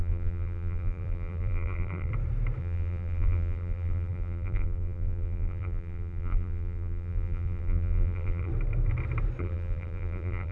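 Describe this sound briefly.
Wind rushing over a camera mounted on a hang glider in flight: a steady low rumble with gusty swells, and faint steady tones above it.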